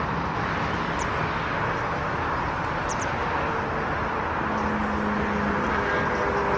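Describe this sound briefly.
Steady hum of distant city traffic, with a couple of faint high chirps.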